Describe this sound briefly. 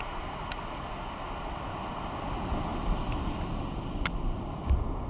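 Waves breaking and washing over a shingle beach of pebbles: a steady rushing hiss of surf with a few sharp clicks of stones, and low gusts of wind buffeting the microphone.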